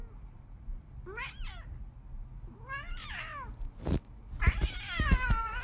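Domestic cat meowing repeatedly, about every one and a half seconds, ending in a longer meow with a wavering pitch. There is a sharp knock about four seconds in and a few low thumps just after it.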